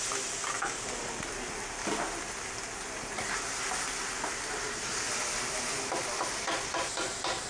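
Shaved chicken and beef kebab meat sizzling as it fries on a flat-top griddle, with a metal scraper knocking on the hot plate now and then. Near the end comes a quick run of sharp taps, about three or four a second, as the scraper chops the meat.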